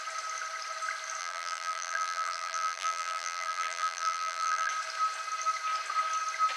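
Healing-frequency soundtrack: a steady high-pitched tone with a fainter lower tone and higher overtones, over a trickling, water-like patter of tiny sparkling sounds.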